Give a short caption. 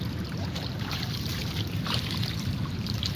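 Water sloshing and splashing as men handle a fishing net in shallow river water at the bank.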